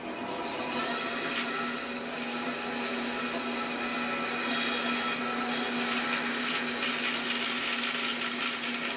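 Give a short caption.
Bandsaw running: a steady hum over a bright hiss, holding level throughout.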